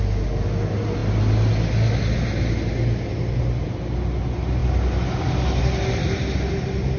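Diesel locomotive engine running, a steady deep rumble with noise spread over it.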